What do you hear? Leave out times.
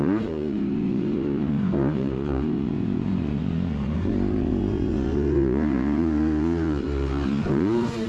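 Dirt bike engine, heard from on board, revving up and down again and again as the rider opens and closes the throttle around the motocross track.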